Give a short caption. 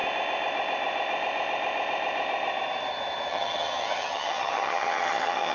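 1/14-scale radio-controlled construction machine running, a steady high whine from its electric motors and hydraulic pump that shifts slightly in pitch as it works.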